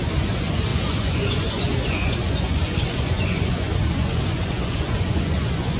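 Outdoor forest ambience: steady background noise with faint, scattered bird chirps, and a brief sharper high chirp about four seconds in.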